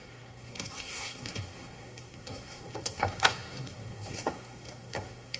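Chicken pieces being nestled among potatoes in a pan: scattered light clicks and taps of food and utensils against the pan, over a faint steady low hum.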